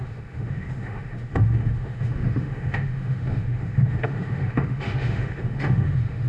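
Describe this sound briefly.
Viper 640 sport boat sailing fast: a steady low rumble of wind buffeting the deck-mounted camera's microphone and water rushing along the hull, with occasional sharp knocks from the rigging and crew.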